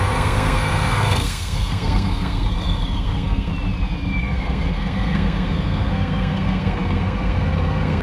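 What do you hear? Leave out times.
Formula Offroad buggy's engine heard from inside the cockpit.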